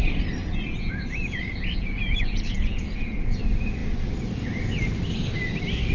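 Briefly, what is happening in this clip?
Many small birds chirping and singing together in quick, overlapping calls, over an uneven low rumble.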